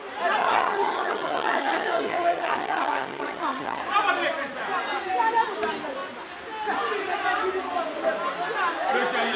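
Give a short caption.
Crowd chatter: many people talking over one another at once in a packed room, steady throughout.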